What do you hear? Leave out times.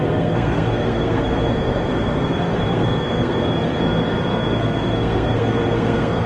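JNR-type 115 series electric multiple unit pulling out.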